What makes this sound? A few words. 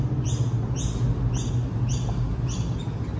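bird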